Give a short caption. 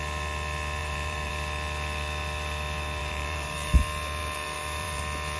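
Steady hum of a small airbrush compressor running.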